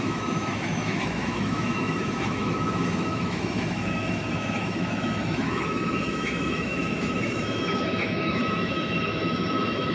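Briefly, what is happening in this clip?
Steady roar of turbine aircraft on an airport apron, with several high whining tones held level over it throughout.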